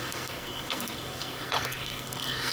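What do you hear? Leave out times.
A hand mixes cooked rice in a clay bowl: soft rustling and squishing with a few sharp clicks.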